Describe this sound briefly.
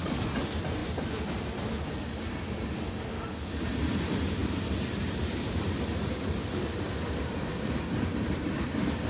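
Freight train cars rolling past at close range.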